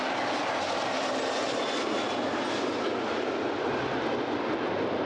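Airliner jet engines, an Airbus A330's twin turbofans, running at takeoff thrust as the plane lifts off and climbs: a steady, loud rushing roar.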